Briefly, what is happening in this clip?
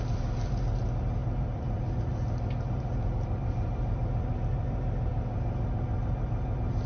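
Inside the cab of a 2024 Kenworth T680 semi truck pulling slowly away in a low gear: the diesel engine's steady low rumble, with some road noise.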